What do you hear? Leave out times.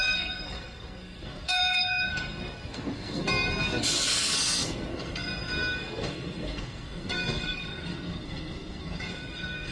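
Chinese-built 1989 steam locomotive moving slowly.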